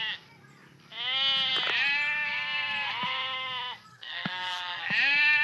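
Goat kid bleating over and over: long, wavering bleats one after another with short gaps between them, over a low steady hum.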